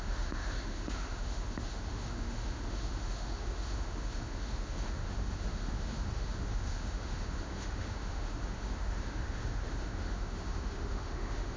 Sound effects > Animals
Bird sound. Record use iPhone 7 Plus smart phone 2025.11.21 14:54